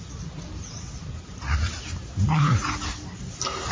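A dog vocalizing in short bursts: a faint sound about one and a half seconds in, then a louder pitched one about two and a half seconds in.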